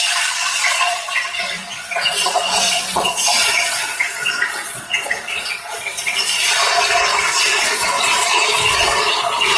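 Chunks of pork sizzling and crackling as they fry in hot vegetable oil in a kazan, with a few soft taps as more pieces are dropped in. The sizzle grows a little louder about halfway through.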